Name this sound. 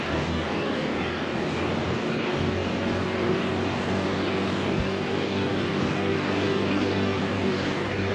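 motorbike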